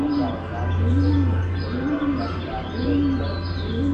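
A dove cooing over and over, a low rise-and-fall call about once a second, while small birds chirp higher up. A low steady hum runs beneath.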